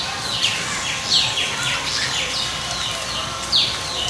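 Birds chirping: a quick, irregular string of short, high calls, each sweeping down in pitch, over faint low background noise.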